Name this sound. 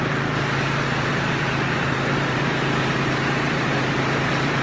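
machine hum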